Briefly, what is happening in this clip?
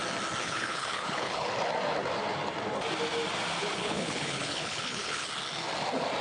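0 gauge tinplate model train running along metal track close by, a steady rattle of its wheels on the rails.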